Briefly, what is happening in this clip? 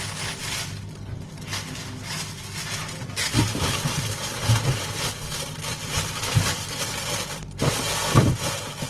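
Groceries being put away.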